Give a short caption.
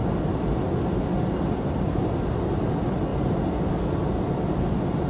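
Steady in-flight cabin noise of a Boeing 717 airliner.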